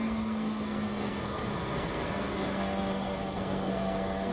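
Suzuki GSX-R 600 inline-four engine running at steady cruising revs under way, with wind rush; the engine note settles slightly lower about two seconds in and then holds steady.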